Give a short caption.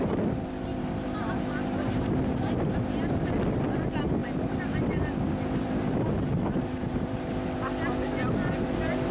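Small motorboat's engine running steadily at cruising speed, with water rushing along the hull and wind on the microphone.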